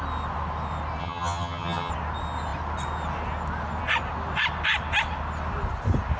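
Crow cawing: a quick run of four short, harsh caws a little past halfway, then another near the end, over a steady low rumble.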